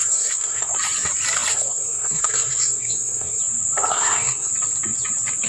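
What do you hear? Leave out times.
Insects droning in one steady high-pitched note, with scattered light clicks over it.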